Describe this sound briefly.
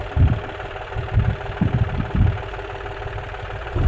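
Diesel engines of a JCB 3DX backhoe loader and a John Deere tractor running steadily near idle.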